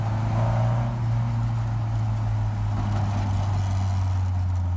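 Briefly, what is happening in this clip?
Engine of an older vehicle running at a steady cruise around 2,500 rpm, heard from inside the cab while driving.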